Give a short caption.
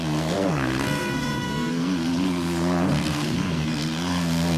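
Several 450cc four-stroke motocross bikes racing through rutted turns, their engines revving hard and rising and falling in pitch as the riders get on and off the throttle.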